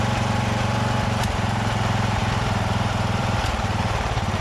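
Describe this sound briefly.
Craftsman 20 hp lawn tractor engine running steadily while its carburetor is adjusted with a screwdriver.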